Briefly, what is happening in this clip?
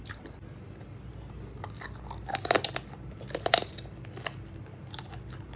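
Close-up chewing and crunching as curried lobster legs are cracked and bitten, the hard spiny shell crackling. Sparse clicks run throughout.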